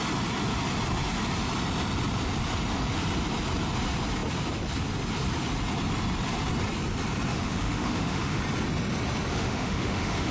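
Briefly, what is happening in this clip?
Debris flow of mud and boulders rushing down a gully.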